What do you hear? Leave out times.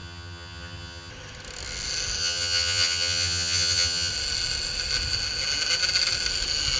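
Boat's Volvo D4-225 diesel running at speed under the wash of the wake and wind, with a steady high whine.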